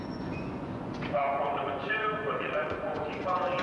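Low, steady background noise, then from just over a second in a voice speaking.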